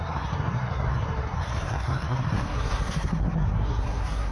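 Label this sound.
wind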